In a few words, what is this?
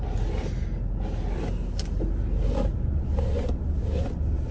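hair brushing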